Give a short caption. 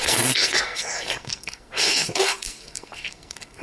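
Close-miked mouth sounds of eating a baked "dynamite" mussel from its shell: soft wet chewing clicks.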